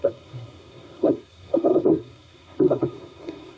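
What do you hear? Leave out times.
Scissors cutting the stems of a bunch of silk roses, with handling noise from the flowers. There are about half a dozen separate snips and knocks.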